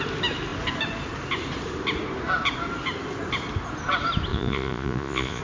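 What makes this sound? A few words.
goose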